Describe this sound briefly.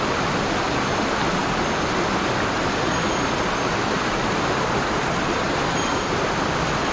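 Mountain headwater stream rushing over rocks and small cascades in a steady, unbroken wash of water noise; the stream is running high from rain.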